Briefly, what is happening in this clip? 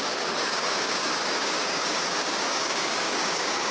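Creek water rushing steadily below, an even roar of flowing water.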